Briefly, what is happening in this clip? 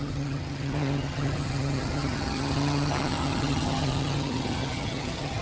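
Scania R tractor unit's diesel engine idling steadily.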